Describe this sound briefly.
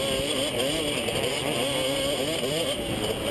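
KTM 250 SX two-stroke motocross engine under hard riding, its pitch rising and falling again and again as the throttle is opened, shifted through and rolled off, heard close from the bike-mounted camera.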